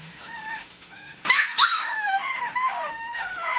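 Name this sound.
puppy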